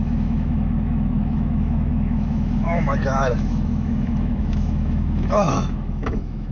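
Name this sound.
car engine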